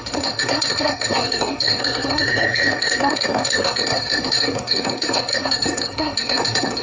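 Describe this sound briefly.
Metal spoon stirring sugar into lemon juice and water in a tall drinking glass, clinking rapidly and continuously against the glass, which rings.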